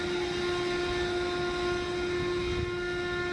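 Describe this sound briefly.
Indian Railways WAP-7 electric locomotive's horn sounded in one long, loud, steady blast as the Rajdhani Express approaches at speed, over the rumble of the train running on the rails.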